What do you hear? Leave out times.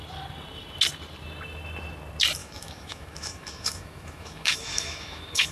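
Close-up eating by hand.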